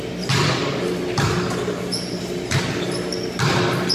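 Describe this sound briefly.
Basketballs bouncing on a hard court floor during a warm-up: about half a dozen irregular thuds from several balls, echoing in a large hall.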